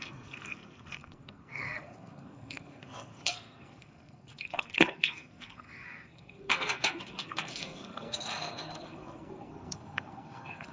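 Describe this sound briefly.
Water sloshing and dripping as hands wash gutted tilapia in a steel basin, in irregular short splashes.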